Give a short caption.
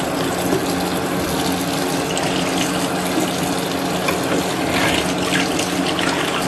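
Bathroom sink tap running, a steady stream of water splashing into and filling the basin.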